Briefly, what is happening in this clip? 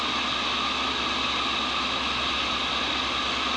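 Cincinnati tool and cutter grinder's electric motor running steadily, spinning its diamond cup wheel, an even hum with a constant pitch.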